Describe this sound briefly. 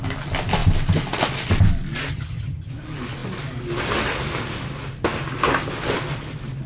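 Rustling and crinkling of a Topps Chrome Sapphire trading-card box and its packs being opened by hand. There is an irregular run of crackles.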